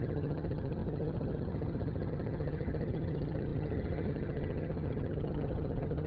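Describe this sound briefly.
Steady low drone of an idling engine, with a few faint clicks.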